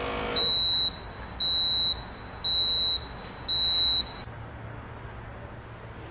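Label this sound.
coffee maker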